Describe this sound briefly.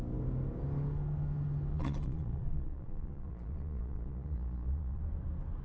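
Cabin sound of a 2024 Range Rover Evoque with its 2.0-litre four-cylinder petrol engine under way: a steady low engine and road rumble.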